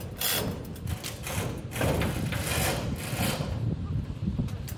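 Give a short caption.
Bin jacks being cranked to lift a steel grain bin under load.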